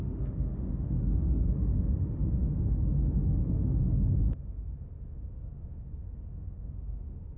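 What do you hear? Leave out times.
Car driving on a highway.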